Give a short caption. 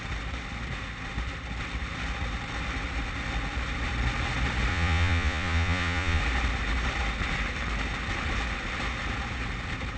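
Motorcycle engine running on the move.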